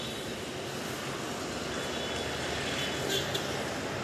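Steady vehicle noise, an even din with no clear pitch, with a few faint clicks about three seconds in.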